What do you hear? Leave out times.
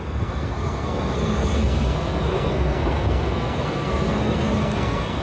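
Street traffic: cars and a motor scooter go by one after another with a steady rumble.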